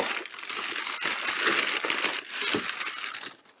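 Crumpled brown kraft packing paper rustling and crinkling as it is pulled out of a cardboard box, stopping about three and a half seconds in.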